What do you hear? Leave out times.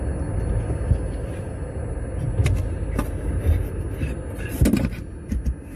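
Road rumble of a Nissan Leaf on the move, picked up from under the rear seat beside the battery pack.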